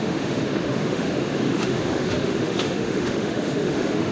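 Steady wash of surf on a sandy beach, with wind noise on the microphone and a few faint ticks in the middle.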